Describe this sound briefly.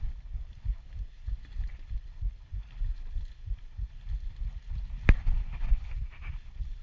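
Mountain bike descending a dirt forest singletrack: wind rumbling on the on-bike camera's microphone and tyres rolling over dirt, with scattered knocks and rattles from the bike over roots and bumps. A sharp clack.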